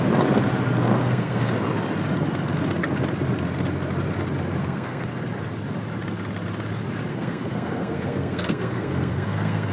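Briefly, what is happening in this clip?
ATV engine running steadily while riding a dirt trail.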